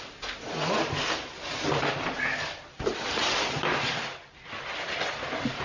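Old sheet flooring being pulled up and folded by hand, stiff sheets crackling and rustling, with sharp cracks about one and a half, two and a half and three and a half seconds in.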